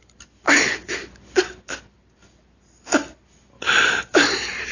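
A string of short, hiccup-like vocal bursts, several of them sweeping quickly down in pitch, followed by a longer breathy sound near the end.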